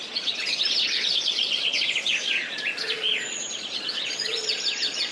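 Birds chirping in a forest ambience: busy runs of quick high chirps throughout, with a short low note about three seconds in and again a second and a half later.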